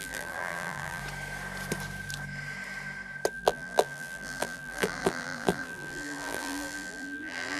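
Slow, heavy breathing through a half-face respirator mask, drawn out over several seconds. A steady high tone runs underneath, and a quick run of sharp clicks comes in the middle.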